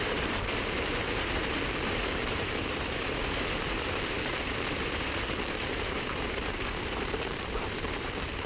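Steady rain falling on a tent's flysheet, heard from inside the tent, with a few louder single drops standing out now and then.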